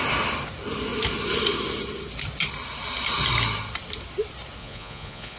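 A scattering of faint clicks and soft rustling from small plastic action-figure parts being handled and pressed into place.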